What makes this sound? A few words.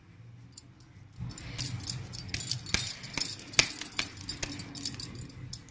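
bangles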